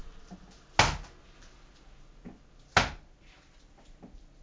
Minced meat preparation for burgers, cooking, kitchen chores
cooking, meat, minced, preparation, stressed